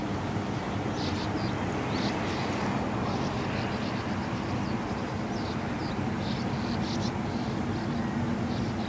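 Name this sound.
sand martin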